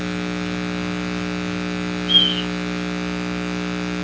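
Steady low electrical hum, with one short high-pitched chirp a little past halfway through.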